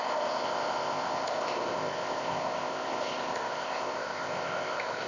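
Steady mechanical hum and whine from the radio-controlled scale Cat 980 wheel loader's motors as the model drives and works, holding an even pitch throughout.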